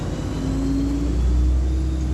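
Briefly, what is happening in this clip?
LiAZ-5292 city bus heard from inside the cabin while driving: a low engine drone with a whine that climbs and drops several times as it pulls away and changes gear.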